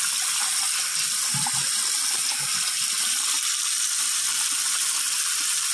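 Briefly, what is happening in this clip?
Bathroom sink tap running hot water in a steady rush, with occasional light knocks of a scrub brush against the basin.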